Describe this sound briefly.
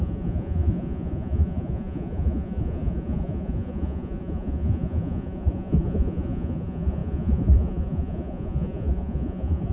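Steady low rumble of road and engine noise heard inside a car's cabin while driving at highway speed.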